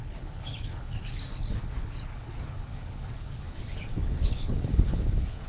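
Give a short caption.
Birds chirping rapidly and continuously, high-pitched, over the steady low rumble of a diesel locomotive moving a coach slowly along the track.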